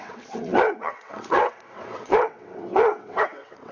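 Hunting dog barking steadily and repeatedly, about one loud bark every 0.7 seconds, baying at a wild boar.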